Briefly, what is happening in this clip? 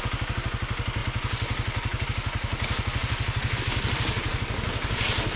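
Single-cylinder dual-sport motorcycle engine idling steadily, with scattered scrapes and knocks on top.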